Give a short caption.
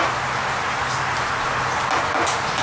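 Handling noises of self-adhesive drywall joint tape being put on a seam: scattered light clicks and rustles.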